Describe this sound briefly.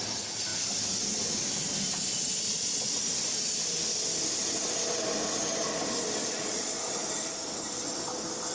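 ÖBB class 1016 Taurus electric locomotive moving off with an intercity train.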